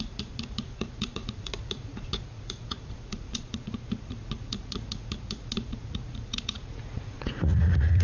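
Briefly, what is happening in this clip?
Long fingernails tapping rapidly on a clear plastic snorkel tube and a diving mask.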